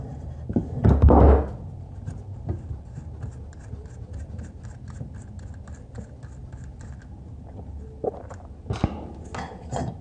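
Small handling sounds of metal pliers and a lamp switch's threaded retaining nut being loosened and turned by hand. A brief, loud knock and scrape comes about a second in, then faint ticks, with a few sharper clicks near the end.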